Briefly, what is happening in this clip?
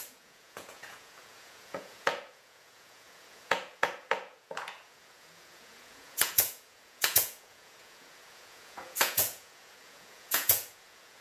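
Pneumatic brad nailer driving brad nails into a plywood speaker cabinet: about a dozen sharp shots at irregular intervals, many heard as a quick double crack.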